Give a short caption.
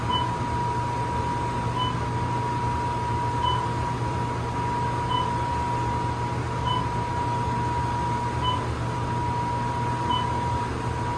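Elevator car climbing steadily, with a steady high whine over a low hum.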